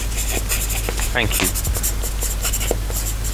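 Light, irregular clicking and scratching from the far end of a phone call as a spelled-out email address is taken down, with a brief voice sound a little after halfway.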